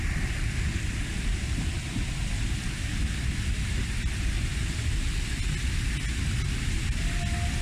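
Steady rushing hiss of water streaming down the sides of a tiled cone fountain, with an uneven low rumble underneath.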